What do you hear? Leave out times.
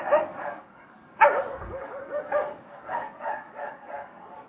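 Several dogs barking at a distance in quick, irregular flurries.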